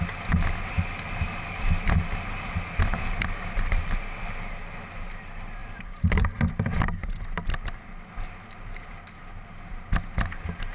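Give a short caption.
Mountain bike rolling fast down a dirt and stone trail: the tyres run over loose ground under a steady rush of noise, broken by frequent sharp clatters and knocks as the bike jolts over rocks and bumps.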